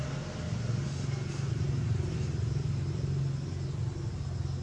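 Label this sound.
vehicle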